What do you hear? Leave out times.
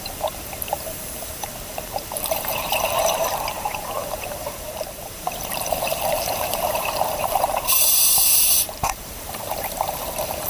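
Scuba diver breathing through a regulator underwater.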